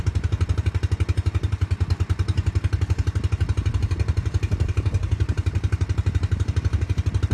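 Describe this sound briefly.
Motorized outrigger boat's small engine running steadily under way, a loud, fast, even chugging.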